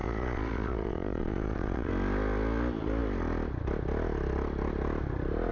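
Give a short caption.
Motorcycle engine being ridden off-road, revving up and easing off again and again as it goes.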